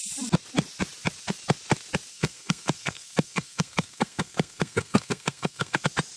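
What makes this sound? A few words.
machete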